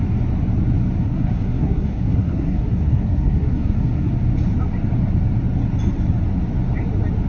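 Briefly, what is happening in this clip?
Car engine idling, heard from inside the cabin: a steady low hum that holds level throughout.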